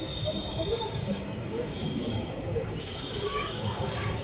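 Crickets and other night insects calling: a steady high trill, with a second insect chirping about twice a second.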